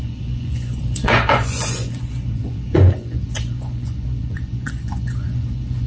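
Close-up eating sounds: chewing and biting into fried chicken wings and fries, with two sharp, louder noises about a second in and about two and a half seconds in, over a steady low hum.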